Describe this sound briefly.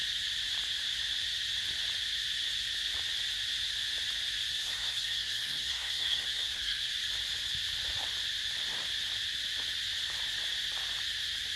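Dense insect chorus.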